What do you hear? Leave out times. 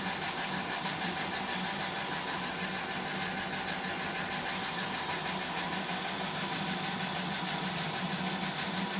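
Metal lathe running at a steady speed, a steady low hum with a few higher whining tones over it, while a radius cutter turns a rounded spool profile in a steel bar.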